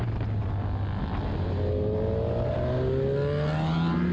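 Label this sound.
motorcycle engine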